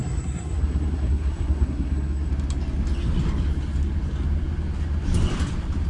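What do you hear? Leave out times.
Interior of a LiAZ 5292.67 city bus on the move: the steady low drone of its YaMZ-53624 compressed-natural-gas engine under road and cabin noise.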